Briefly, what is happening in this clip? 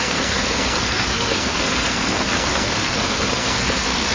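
Water from an ornamental stone fountain splashing steadily, falling from the upper basin and spouts into the pool below.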